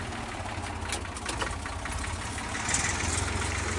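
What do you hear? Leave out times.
Ursus C-360 3P tractor's Perkins diesel engine running steadily, heard from inside the cab with loose cab rattles.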